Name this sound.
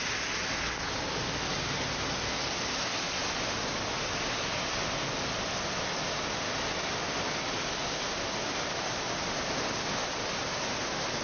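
rain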